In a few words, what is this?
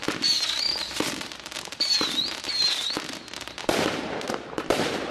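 fireworks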